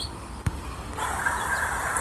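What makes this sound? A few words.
bird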